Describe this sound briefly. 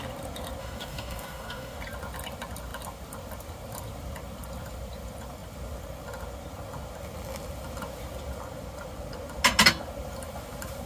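Hot water poured slowly from a gooseneck kettle onto coffee grounds in a stainless steel paperless pour-over dripper: a faint, steady trickle and patter.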